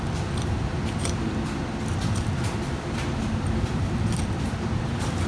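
Chef's knife cutting along a sea bream's backbone as the fillet is lifted off, with short faint scraping ticks of the blade on bone and fin every second or so over a steady low background hum.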